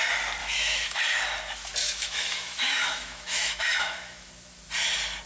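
A woman gasping for breath, about six heavy gasps roughly a second apart, a couple with a slight voiced catch. She is struggling to get air.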